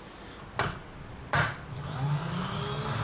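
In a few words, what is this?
machine motor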